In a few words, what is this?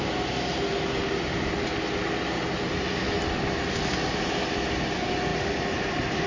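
motor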